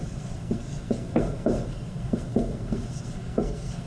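Dry-erase marker writing on a whiteboard: a quick, irregular run of short strokes and taps as letters and numbers are written.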